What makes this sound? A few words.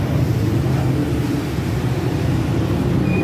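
vehicle engine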